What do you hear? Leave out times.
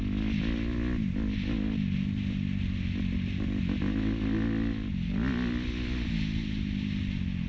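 Dirt bike engine heard close up from the bike, revving up and falling back over and over as the rider accelerates, shifts and rolls off through the turns, with a few knocks from the bike over rough ground.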